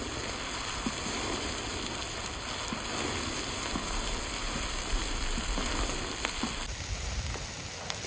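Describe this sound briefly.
Food sizzling steadily as it fries.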